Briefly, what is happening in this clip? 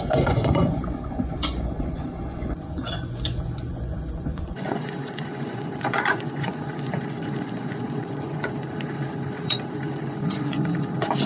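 Pot of sinigang soup simmering on the stove, a steady bubbling.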